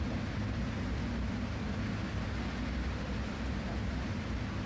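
Steady rain falling: an even hiss with a low rumble beneath it.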